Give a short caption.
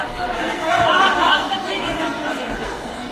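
Indistinct chatter of many overlapping voices from spectators and coaches, echoing in a large sports hall.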